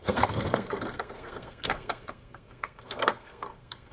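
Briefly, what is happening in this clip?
Large hard-plastic frunk tub of a Tesla Model X being lifted out of the car, knocking and scraping against the body in a string of irregular clatters.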